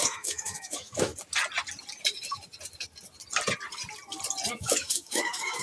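A whole fish being washed by hand in a plastic basin of water: repeated splashing and dripping as it is rubbed and lifted in and out of the water. A chicken clucks near the end.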